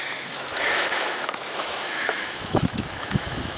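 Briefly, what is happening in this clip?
Dog sniffing at the ground in dry leaves: soft repeated sniffs.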